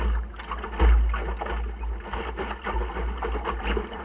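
Water slapping and splashing irregularly against the hull of a small Optimist sailing dinghy under sail, heard from inside the boat, with wind buffeting the microphone as a fluctuating low rumble.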